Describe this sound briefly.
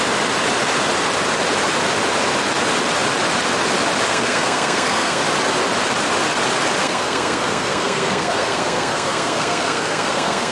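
A river in flood: fast, muddy, swollen water rushing and churning over rapids and a weir in a steady, loud noise, which shifts slightly in loudness a few times.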